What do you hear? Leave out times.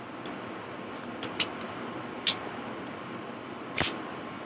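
Short metallic clicks from a liner-lock folding pocket knife being handled. There are a few light clicks.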